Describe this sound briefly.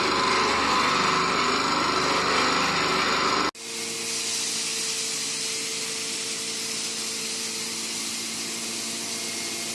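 Feed pellet line machinery running steadily: a flat die pellet mill with its electric-driven conveyors, loud and even.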